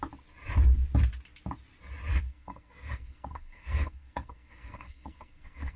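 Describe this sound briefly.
Carving chisel shaving cuts in linden wood.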